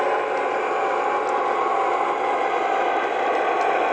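O gauge Lionel U30C model diesel locomotive running on three-rail track, its Proto-Sound 2.0 board playing a steady diesel engine sound over the running gear.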